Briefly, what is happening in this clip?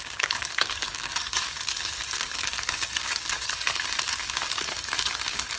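Diced potato for rösti frying in a nonstick pan.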